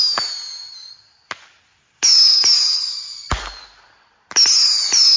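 Whistling deadhead fireworks firing one after another. Each gives a sharp pop, then a high, shrill whistle that falls slightly in pitch and fades over about a second and a half. The whistles come in pairs and overlap, with short lulls about one and four seconds in.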